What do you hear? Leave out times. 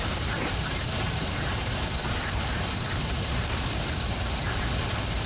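A burning handheld sparkler fizzing and crackling.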